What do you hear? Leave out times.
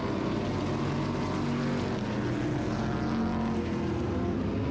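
A pack of vintage modified race cars lapping an oval track at racing speed, engines running loud and continuously.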